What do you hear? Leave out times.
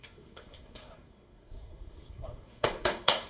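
Rapid hammer blows ringing on steel column formwork, knocking the shuttering loose from freshly set concrete pillars.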